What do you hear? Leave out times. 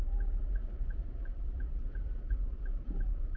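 Car driving over a wet, partly flooded road, heard from inside the cabin: a steady low rumble of engine and tyres with water hissing and splashing under the wheels.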